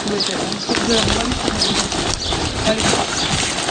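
Dry strips of tree bark rustling and crackling as they are handled on a heaped cart, with scattered clicks and one sharp click about two seconds in.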